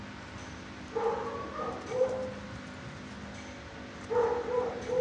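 Dog barking in two short bursts of a few barks each, about a second in and again near the end, over a steady low hum.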